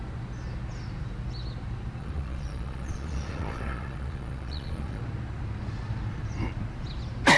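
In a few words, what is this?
room tone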